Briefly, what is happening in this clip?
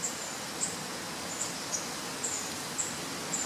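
Outdoor ambience.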